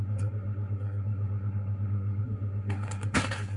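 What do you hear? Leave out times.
A steady low hum, like a motor or appliance running.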